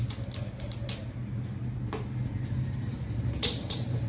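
Small golden decorative stones dropped by hand into a glass jug, clinking against the glass a few times, the loudest clink about three and a half seconds in. A steady low hum runs underneath.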